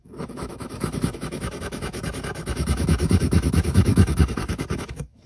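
Black Sharpie permanent marker scribbling hard and fast back and forth on paper, a rapid run of rubbing strokes that stops abruptly about four and a half seconds in.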